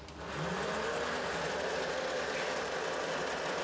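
Laboratory jar-test paddle stirrer switched on: its motor starts about half a second in with a rising whine and then runs steadily at high speed, rapidly mixing coagulant into the water samples.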